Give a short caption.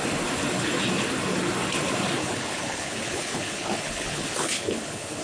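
Stainless steel tofu-mould panels knocking and clanking a few times as the mould is opened and the curd block handled, over a steady rushing background noise.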